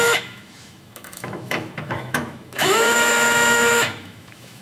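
Cordless electric screwdriver running as it drives out screws from a metal equipment case. A run ends a moment in, then a second run of about a second spins up quickly to a steady whine. Faint handling clicks fall between the runs.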